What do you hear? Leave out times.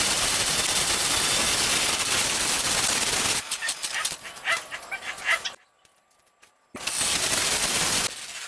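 Electric pressure washer spraying a high-pressure water jet onto engine parts.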